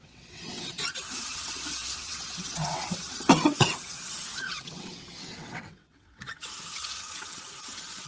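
Bathroom sink faucet running water into the basin, stopping for about half a second near five and a half seconds in and then running on over hands being rinsed. A short, louder splash or knock about three seconds in.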